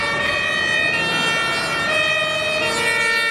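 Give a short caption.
German fire trucks' two-tone sirens (Martinshorn) sounding, a steady alternation of two notes with several horns overlapping at different pitches.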